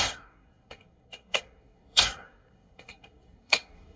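Hammer driving a sharp chisel into a compressor's metal shell to cut a first hole in it. Three heavy blows about two seconds apart, each ringing briefly, with lighter taps in between.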